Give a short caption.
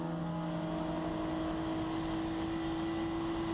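BMW E21's swapped-in M50B25 2.5-litre straight-six running loud and hard from inside the cabin, its pitch climbing under acceleration and dropping sharply at gear changes several times.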